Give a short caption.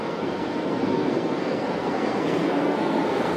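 São Paulo Metro trains in an underground station: a train pulls out past the platform with a continuous rumble of wheels on rail and a slowly rising electric motor whine. Later, another train moving on the opposite track adds a high wheel squeal.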